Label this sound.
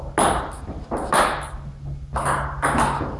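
table tennis ball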